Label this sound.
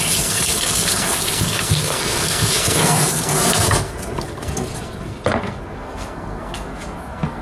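kitchen cooking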